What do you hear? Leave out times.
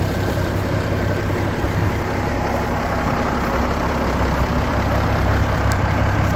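Zetor 16245 tractor's six-cylinder diesel engine idling steadily.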